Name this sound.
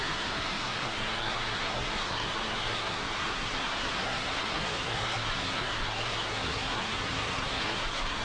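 river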